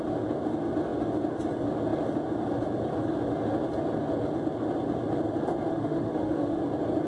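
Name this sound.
boat engine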